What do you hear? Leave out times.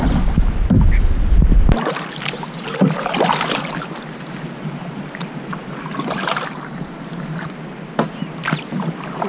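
Canoe paddles dipping and splashing in river water as the canoe is paddled.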